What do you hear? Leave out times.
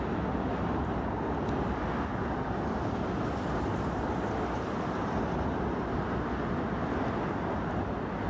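Steady road-traffic noise, an even rush of passing vehicles with no single event standing out.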